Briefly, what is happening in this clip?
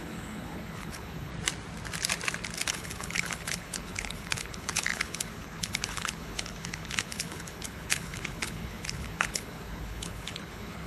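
Plastic film packs crinkling and crackling irregularly as they are handled, over the steady low hum of a running horizontal flow-wrap packing machine.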